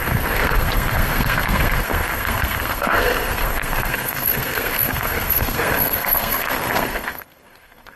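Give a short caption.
Mountain bike rolling down a loose gravel and scree track: tyres crunching over stones, with frequent clicks and rattles from the bike.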